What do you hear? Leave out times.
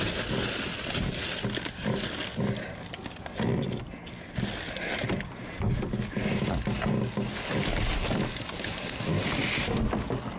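Plastic garbage bags rustling and crinkling close up as hands dig through dumpster trash, with irregular knocks of items being moved and a few dull thumps.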